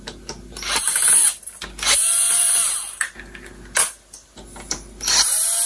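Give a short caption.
Cordless drill-driver backing out screws from a cassette deck's metal chassis in several short runs, its motor whine rising and falling as it spins up and down. Two sharp clicks between the runs are the loudest sounds.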